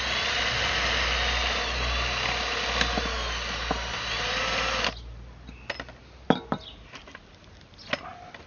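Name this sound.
drill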